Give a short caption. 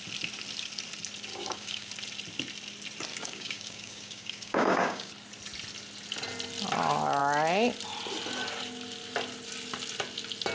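Spicy Italian sausage frying in butter and olive oil, with a steady crackling sizzle as a spatula pushes the pieces around the pan.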